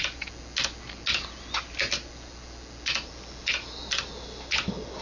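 Slow typing on a computer keyboard: about a dozen separate key clicks, unevenly spaced, as a short command is typed.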